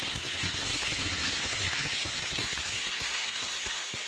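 Audience applauding: a steady, dense crackle of many hands clapping.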